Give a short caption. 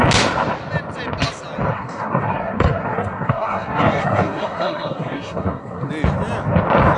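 Ammunition cooking off in a large fire: a string of sharp blasts and pops at irregular intervals over a steady rumble.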